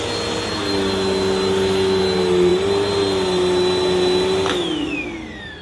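Bissell CleanView Swivel Pet Rewind upright vacuum (model 2258) running with a steady whine, then switched off with a click near the end, its motor spinning down in a falling whine.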